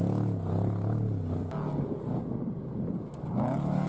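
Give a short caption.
Off-road race trucks and a race buggy going by one after another at speed on a dirt desert course. Their engines rev up and down over and over as they accelerate and lift over the rough ground.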